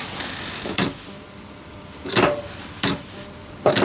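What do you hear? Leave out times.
Industrial lockstitch sewing machine handled with fabric: a few separate knocks and clunks as the work is set under the presser foot.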